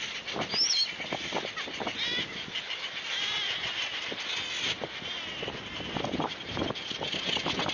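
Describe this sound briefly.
Belcher's gulls calling: several sharp, rising-and-falling cries over a dense, continuous chatter of many seabirds.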